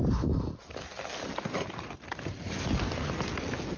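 Loud thumps in the first second, then steady rustling and crackling of plastic bags and cardboard boxes being shifted by hand.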